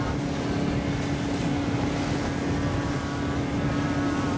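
Outboard motorboats running at planing speed: a steady engine drone over the rush of water along the hull.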